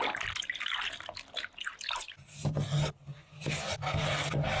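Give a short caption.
Vegetable-prep sounds: water pouring and splashing into a glass bowl of chillies and long beans, cut cabbage dropping and rustling into a plastic tub, and hands swishing salted vegetables through water to rinse the salt off. These come in short takes separated by brief silences.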